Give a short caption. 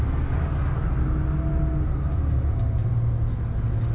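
Steady low engine rumble and road noise of a city bus driving in traffic, with wavering engine tones as it speeds up and slows.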